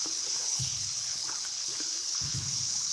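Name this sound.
boat paddle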